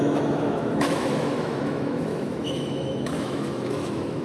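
Badminton hall ambience between rallies: a steady background din, one sharp knock about a second in, and a brief high squeak a little before halfway.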